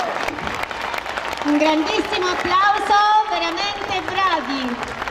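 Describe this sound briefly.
Audience applause, many hands clapping steadily.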